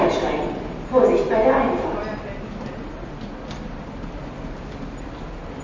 trainstation atmopheric+bitte nicht einsteigen 001
train station platform announcement: "Bitte nicht einsteigen"
rail, platform, railway, field-recording, train, automated, announcement, germany, station